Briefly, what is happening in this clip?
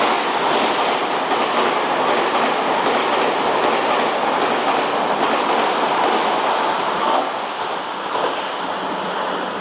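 Meitetsu 3000-series electric commuter train passing through the station at speed without stopping.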